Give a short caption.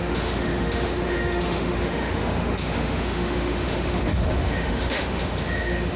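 Running sound inside a Keisei 3000 series electric train.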